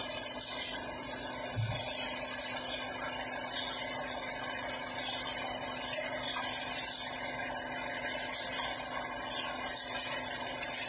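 Plastic-gloved hands rubbing and turning split round scad in vinegar marinade in an aluminium foil tray: continuous rustling and scraping, with one dull bump about one and a half seconds in.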